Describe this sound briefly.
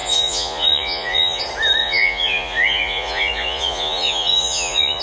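Wild songbirds chirping and calling, with a short high note repeated in quick runs, over a steady background hum.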